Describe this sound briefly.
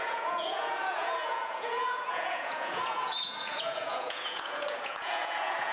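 Sound of a basketball game in a gymnasium: many voices from players and spectators shouting and calling out throughout, with the ball bouncing on the court and short sharp knocks in between.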